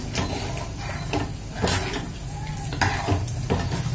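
A metal spoon scraping and knocking against a metal cooking pot as cooked dal is stirred, in scattered strokes every half second to a second, over a low steady hum.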